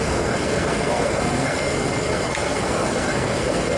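Steady rushing noise of a busy exhibition hall, with indistinct voices in the background and a single sharp click about two and a half seconds in.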